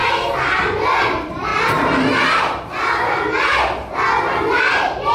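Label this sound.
children chanting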